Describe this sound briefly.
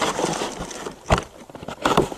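Cardboard shipping box being opened by hand: the flaps scrape and rustle.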